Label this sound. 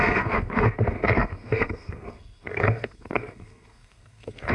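handling noise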